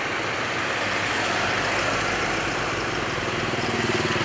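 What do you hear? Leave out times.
Car traffic on a town street: a steady rush of passing cars.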